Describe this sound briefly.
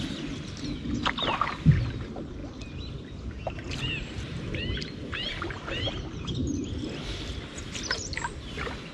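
Small birds singing and chirping along the riverbank, with the splash and drip of a canoe paddle in the water and a steady low rumble underneath.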